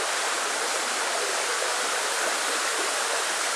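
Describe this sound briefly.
Steady rushing of running water, an even hiss without a break.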